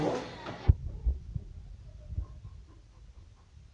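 Voices chatting in the first second. Then a few faint, dull low thuds of bodies and feet on foam judo mats, the first about a second in.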